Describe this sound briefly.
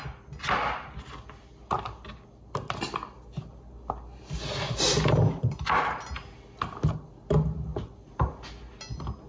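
Chef's knife chopping peeled carrots on a cutting board: irregular sharp strokes of the blade through the carrot onto the board, in clusters with short pauses between.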